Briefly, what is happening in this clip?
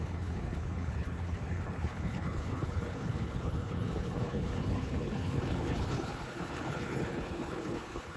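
Small Mercury tiller outboard motor running under way, pushing an aluminium jon boat across open water along with the rush of water and wind.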